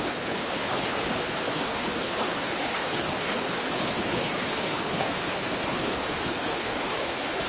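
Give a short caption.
A large waterfall, Nugget Falls, pouring steadily: a constant, even rushing of water with no let-up.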